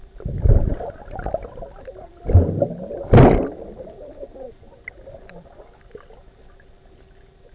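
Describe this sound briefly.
Water heard from underwater through a camera's waterproof case.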